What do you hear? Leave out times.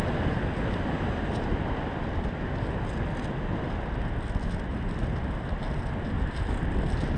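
Wind noise from the airflow buffeting a paraglider pilot's action-camera microphone in flight.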